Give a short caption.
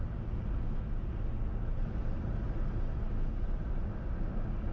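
Steady road and engine noise heard from inside a moving car.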